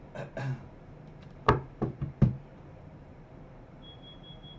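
Four sharp knocks in quick succession about two seconds in, then a faint steady high beep near the end.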